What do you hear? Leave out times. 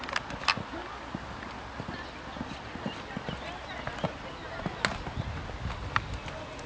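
Hoofbeats of a horse cantering on a sand arena, under indistinct background voices, with a few sharp clicks standing out.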